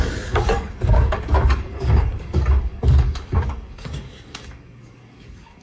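Footsteps going down a flight of stairs, heavy thumps about two a second, with knocks from the handheld phone, stopping about four and a half seconds in.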